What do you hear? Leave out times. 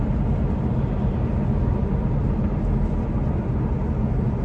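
Steady road and engine rumble heard inside a moving car's cabin.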